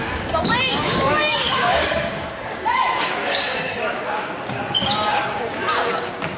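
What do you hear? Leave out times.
Basketball game sounds in a large gymnasium: a ball bouncing on the hardwood court amid players and spectators calling out, all echoing in the hall.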